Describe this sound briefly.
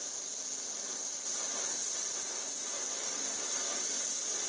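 Steady hiss of a Donmet 132A micro gas-welding torch flame, with occasional crackles as steel filler wire is melted into the puddle on a pipe.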